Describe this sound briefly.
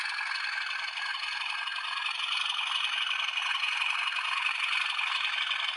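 Sound-fitted model Class 37 diesel locomotives running, their English Electric engine sound played through small onboard speakers.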